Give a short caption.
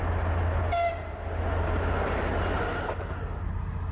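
TEP70BS diesel locomotive approaching with its train, the engine and running noise growing steadily louder.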